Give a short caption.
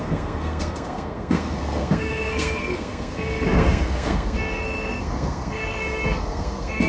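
Interior of an ADL Enviro400H MMC hybrid double-decker bus with a BAE hybrid drive.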